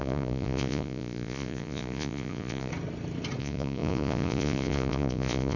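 A small truck drives along a concrete street: its engine runs steadily under a constant clatter of knocks and rattles from the loose steel cargo bed and tailgate.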